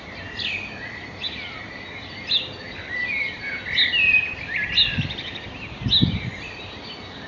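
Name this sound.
songbird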